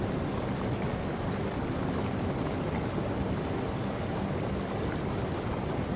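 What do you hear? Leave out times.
Steady rush of water pouring over a stone cascade into a swimming pool.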